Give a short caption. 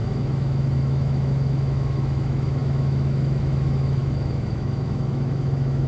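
Helicopter running: a loud, steady drone with a strong low hum that dips briefly a few times, and a thin steady high whine above it.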